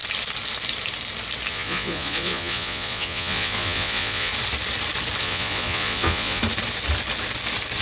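Sliced red onions sizzling in hot oil in a non-stick wok, stirred with a spatula. The sizzle gets louder about three and a half seconds in as the onions are turned over, with a few light scrapes of the spatula.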